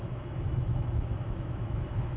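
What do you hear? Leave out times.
Rushing river water over rocky rapids, heard as a steady low rumble through a live-cam microphone.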